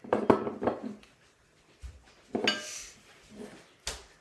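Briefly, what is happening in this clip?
Kitchen clatter from bowls and utensils being handled and set down on a bench, with a cupboard or drawer knocking.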